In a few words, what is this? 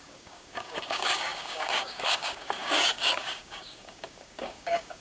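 camera handling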